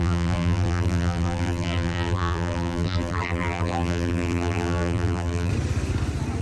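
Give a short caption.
Busy street-stall ambience: voices of several people talking at once over a steady low rumble of road traffic.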